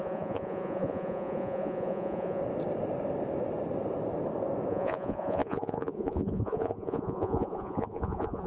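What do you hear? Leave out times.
Water spilling over a low dam into churning whitewater, a steady rushing.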